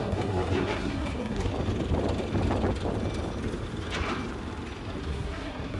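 Steady low engine rumble from running construction machinery, with faint voices underneath.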